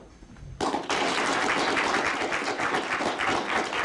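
Audience applause breaking out suddenly about a second in and carrying on as dense clapping, just after a single short knock.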